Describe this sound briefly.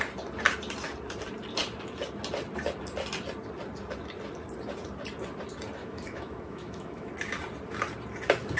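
Eating sounds of chocolates being chewed close to the microphone: irregular crunching and chewing with scattered sharp clicks, over a steady background hum.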